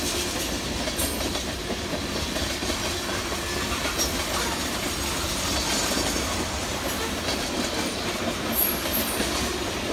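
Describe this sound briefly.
Freight train of tank cars and covered hopper cars rolling steadily past at close range: continuous wheel-on-rail rumble with scattered clicks from the wheels on the track.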